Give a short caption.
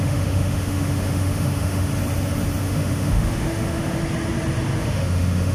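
Komatsu PC220-7 excavator's six-cylinder diesel engine running steadily at high throttle while its hydraulic pump is loaded for a pressure test.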